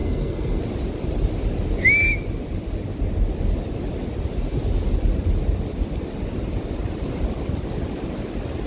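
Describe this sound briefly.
Ocean surf washing steadily onto the beach.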